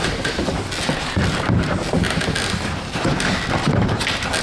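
Hard plastic knocking and rubbing as a Ford Escape's air filter housing is wrestled up and out past the cowl, with a handful of sharper knocks scattered among quieter scraping.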